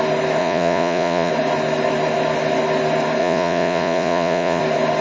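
Rivett 608 lathe running steadily: a constant electric-motor and drive hum with several fixed tones over a low noise.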